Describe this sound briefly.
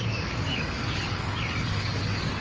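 Birds chirping.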